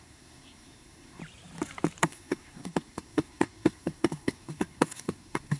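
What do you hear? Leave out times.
Quail pecking grain off a flat trap platform.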